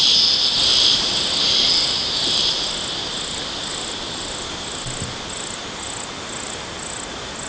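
A chorus of insects in the bush: a steady high buzz that fades away about two and a half seconds in, with a faint high chirp repeating about two or three times a second throughout.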